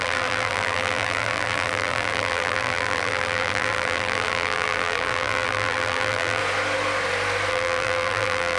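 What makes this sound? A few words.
motorcycle engine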